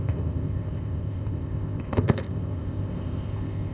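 Plastic food packaging being handled: a short burst of crinkles and clicks about two seconds in, over a steady low background rumble.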